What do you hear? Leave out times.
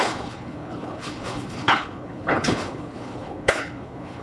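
Kitchen clatter of dishes and utensils being handled.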